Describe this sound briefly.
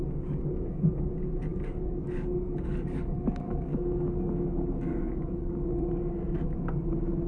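Steady rumble of a moving S-Bahn commuter train heard from inside the carriage, with a steady hum throughout.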